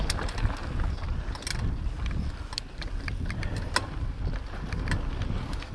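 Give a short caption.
Mountain bike riding a dry dirt trail, heard from a handlebar-mounted camera: a steady low rumble of tyres on dirt and wind on the microphone, with frequent ticks and rattles from the bike over the bumps.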